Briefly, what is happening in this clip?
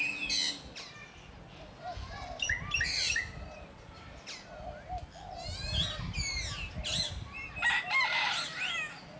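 Birds chirping and calling.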